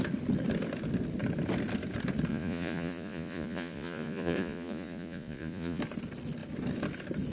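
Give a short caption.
Mountain bike riding fast down a dirt singletrack: continuous low rumble of wind and tyres, with frequent sharp clicks and knocks as the bike rattles over bumps.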